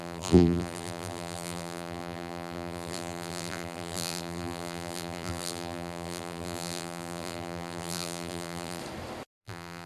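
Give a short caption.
Hands working salad ingredients on a china plate.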